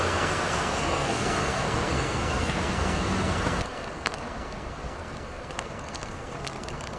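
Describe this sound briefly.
Heavy traffic on a rain-soaked expressway: tyres hissing on wet pavement over a low engine drone.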